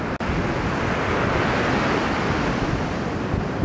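Steady rush of breaking surf mixed with strong offshore wind buffeting the microphone, with low gusty rumbles. The sound drops out for an instant about half a second in.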